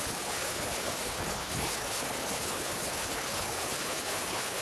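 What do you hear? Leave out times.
Steady rush of a waterfall's falling water.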